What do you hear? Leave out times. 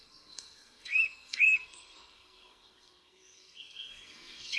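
Eurasian nuthatch singing.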